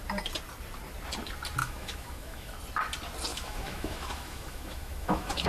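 Fried noodles being eaten close to the microphone: scattered small clicks of chewing and mouth sounds, with a longer, louder slurp near the end.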